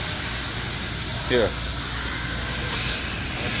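Steady low rumble and hiss of background noise in a large indoor hall, with a single short spoken word about one and a half seconds in.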